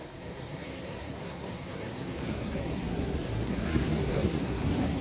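Ocean surf: a wave breaking and washing up the beach, the rush of water swelling to its loudest about four to five seconds in. Wind buffets the microphone underneath.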